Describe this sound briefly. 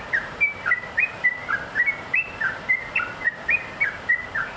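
Yellow-vented bulbul singing in full voice.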